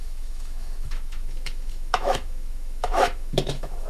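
Shrink-wrapped box of trading cards being handled: the plastic wrap crinkles and rubs in a few short rasps, the loudest about two and three seconds in, over a low steady hum.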